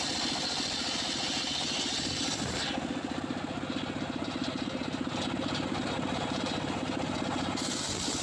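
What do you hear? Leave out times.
Engine-driven homemade circular saw running steadily as its large blade rips teak logs lengthwise. A loud cutting hiss rises over the engine with each pass of the wood and drops back between cuts, several times over.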